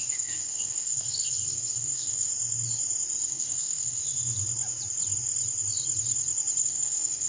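Steady high-pitched insect buzzing, with scattered faint chirps of small birds and a low wavering rumble underneath.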